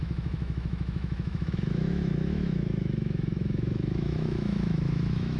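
Motorcycle engine idling with an even beat, then revving up about two seconds in as the bike pulls away.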